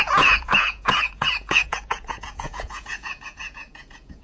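A man coughing in a long fit: a run of short hacking coughs, about three or four a second, growing fainter over several seconds.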